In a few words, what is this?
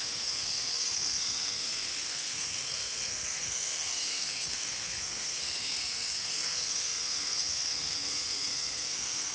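angle grinder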